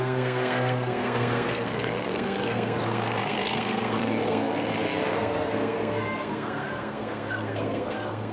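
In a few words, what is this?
starting pistol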